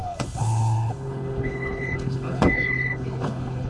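Steady low electric hum inside a car cabin, with a few sharp clicks and two short high beeps in the middle, after a brief falling whirr at the start.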